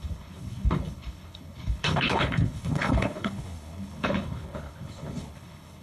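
A pool cue strikes the cue ball with a sharp click about half a second in. A second later comes a loud run of clacking and knocking as the balls collide and one drops into a pocket, followed by a few scattered ball clicks.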